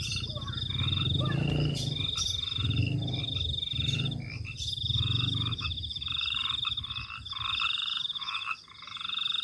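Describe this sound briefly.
Night chorus of frogs calling, with a high, pulsing trill repeating over and over.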